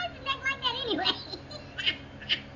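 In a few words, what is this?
voice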